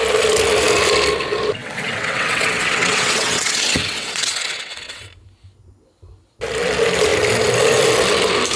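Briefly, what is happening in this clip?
Die-cast toy garbage trucks rolling down a plywood slope, their small wheels on the wood making a loud rattling rumble. It comes in four stretches, each starting or stopping abruptly.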